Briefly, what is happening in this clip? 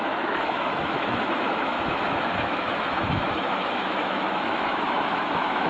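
Water rushing steadily over a small concrete weir.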